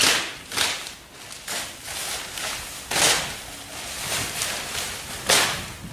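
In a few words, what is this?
plastic sheet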